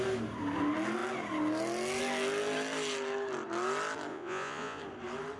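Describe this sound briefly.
Pontiac G8 doing a burnout: the engine note keeps rising and falling with the throttle while the spinning rear tyres squeal.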